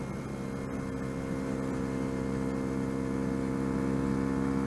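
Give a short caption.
Sinnis Apache 125 motorcycle engine running at a steady cruising speed.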